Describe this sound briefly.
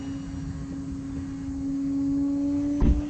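Brushless electric motor and 12x7.5 propeller of an FMS Ranger 1.8m RC plane droning in flight.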